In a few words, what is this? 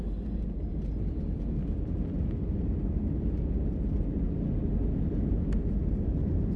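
vehicle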